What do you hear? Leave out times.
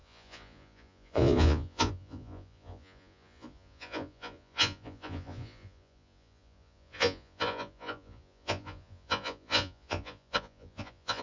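Metal parts and tools handled on an FX Dreamline air rifle's barrel.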